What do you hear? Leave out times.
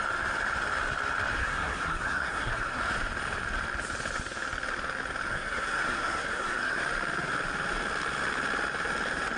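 Helicopter's turbine and rotor running steadily at close range: a constant high whine over a low rotor rumble.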